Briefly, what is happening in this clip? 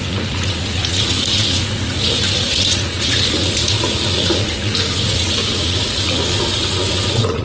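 Bathroom washbasin tap running, with water splashing in the basin as hands scoop it to wash the face.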